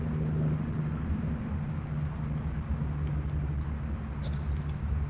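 Low, steady rumble of an engine running nearby, like a vehicle. A few short high-pitched chirps or clicks come over it between about three and four and a half seconds in.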